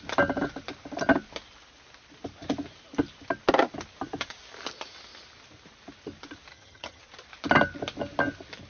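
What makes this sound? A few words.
camshaft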